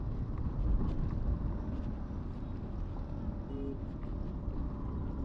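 Steady low rumble of wind and road noise while riding an electric scooter over a potholed road, with no engine sound to speak of. A short, faint beep is heard about four seconds in.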